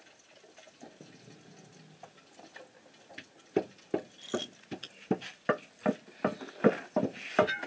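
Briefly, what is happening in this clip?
Wooden pestle pounding in a mortar.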